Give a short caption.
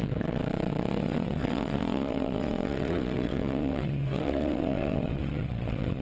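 Dirt bike engine ridden hard, heard up close from the bike itself, its revs climbing and dropping again and again as the rider accelerates and shuts off.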